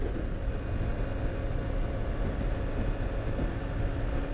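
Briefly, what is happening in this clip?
Yamaha Fazer 150's single-cylinder engine running steadily on the move, mixed with heavy, steady wind rumble on the microphone.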